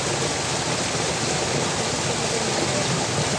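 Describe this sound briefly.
Steady rush of water flowing in a small irrigation channel.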